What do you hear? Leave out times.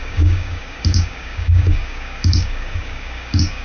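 Computer mouse clicking, about eight separate sharp clicks at irregular intervals, each with a light thump and a crisp snap.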